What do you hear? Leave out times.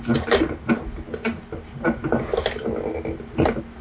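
Needle-nose pliers gripping and tugging a rubber cable bushing into the plastic housing of a 12-volt bilge pump: faint, irregular small clicks and handling noises as the bushing is worked into its seat.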